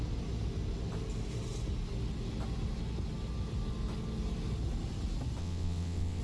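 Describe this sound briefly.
Steady low engine rumble on a car ferry's vehicle deck during docking, heard from inside a car.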